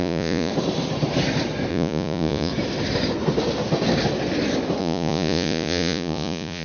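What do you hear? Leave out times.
Heavyweight passenger coaches rolling past at speed, their wheels clattering over rail joints in a dense run of clicks and clacks.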